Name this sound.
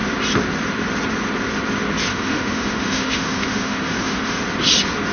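hands rubbing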